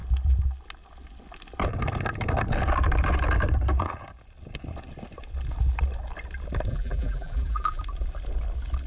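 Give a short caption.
Water rushing and gurgling around an underwater camera as a spearfisher swims, in uneven swells of noise over a low rumble.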